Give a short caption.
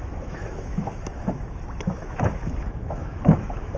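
Wind buffeting the microphone over water lapping against an inflatable boat, with a few sharp knocks.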